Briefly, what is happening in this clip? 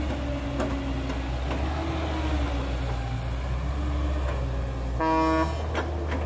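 Heavy diesel engines of a dump truck and excavator running steadily, their pitch wavering slightly, with a few sharp knocks.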